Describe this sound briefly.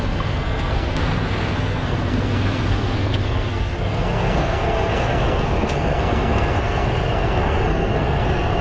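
KTM 790 Adventure R's parallel-twin engine running while the motorcycle is ridden, with its note shifting a few times, under a steady rush of wind and road noise.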